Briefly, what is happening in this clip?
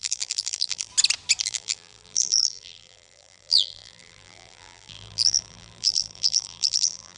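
Male kolibri ninja (van Hasselt's sunbird) singing: rapid strings of short, high-pitched chirps and trills, broken by a few brief pauses.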